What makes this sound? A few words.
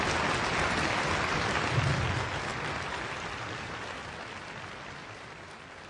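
applause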